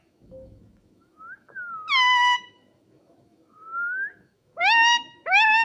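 Indian ringneck parakeet calling: a faint gliding whistle, a loud call about two seconds in, a rising whistle around four seconds in, then two loud rising calls in quick succession near the end.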